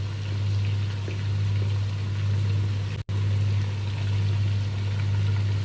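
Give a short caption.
Marinated chicken pieces frying in hot oil in a pot, a steady sizzle and bubbling, over a low steady hum.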